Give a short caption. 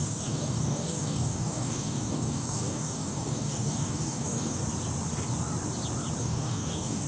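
Outdoor ambience: a low wind rumble on the microphone under a steady high-pitched hum, with many quick high chirps scattered throughout.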